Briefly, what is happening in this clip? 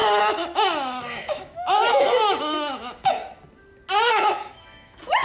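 Baby laughing hard in four bursts, with short pauses between them.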